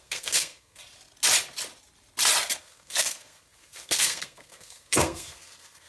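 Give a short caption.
Paper rustling and crinkling in gloved hands in a run of short bursts.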